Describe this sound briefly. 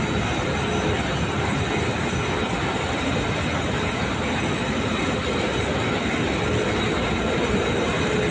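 Karl Mayer warp knitting machines running: a loud, steady mechanical clatter and hum with a constant tone held through it.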